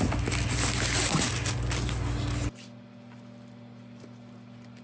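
Handling noise of a hardcover book and its packaging being moved about, with one sharp knock about one and a half seconds in. It cuts off abruptly about halfway through to near silence with only a faint steady hum.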